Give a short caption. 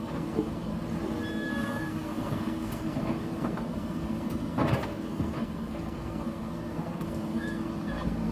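Mahindra EarthMaster SX90 backhoe loader's diesel engine running steadily while it works. A few sharp knocks and clatters of gravel and the bucket against stone come through over it.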